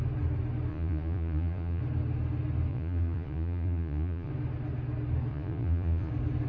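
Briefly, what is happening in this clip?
Traction elevator sounds.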